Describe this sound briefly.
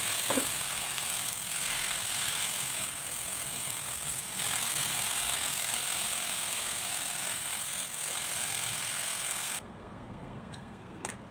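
Water spinach sizzling as it is stir-fried in a hot nonstick pan, with a spatula scraping and knocking against the pan now and then.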